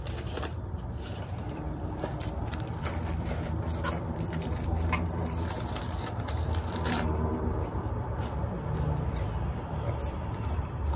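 Close-up chewing and mouth sounds of a person eating a bacon cheeseburger, with small clicks and crackles from the paper burger wrapper being handled, over a steady low hum.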